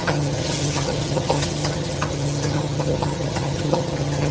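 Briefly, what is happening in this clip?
Chopped garlic sizzling in hot oil in a wok over a gas flame, with a steady low hum underneath.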